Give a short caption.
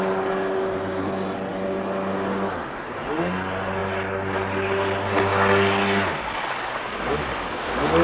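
Kawasaki stand-up jet ski engine running at speed.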